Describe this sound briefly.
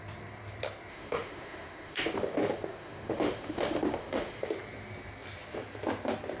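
A spoon clicking and knocking against a stainless steel cooking pot.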